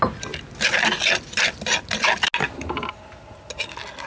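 Metal spoon stirring and scraping chili sauce ingredients around a clay mortar: a click, then a quick run of scraping strokes that dies down near the end.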